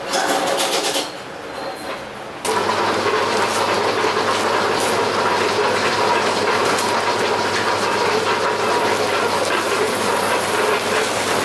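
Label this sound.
machine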